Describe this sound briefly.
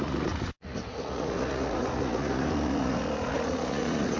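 Two-stroke dirt bike engine heard close up from the rider's helmet camera, revving up and down as it rides, with wind rushing over the microphone.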